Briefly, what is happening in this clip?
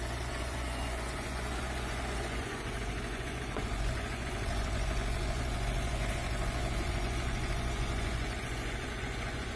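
Mahindra 275 DI tractor's three-cylinder diesel engine running under load as its steel cage wheels churn through wet clay.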